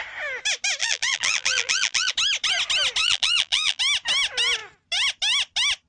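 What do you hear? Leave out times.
White-browed crakes calling: fast chattering runs of short notes, each rising and falling in pitch, several birds overlapping in a dense chorus. The runs are broken by abrupt silences.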